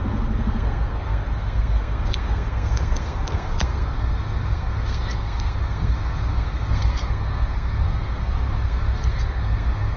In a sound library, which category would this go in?
Soundscapes > Indoors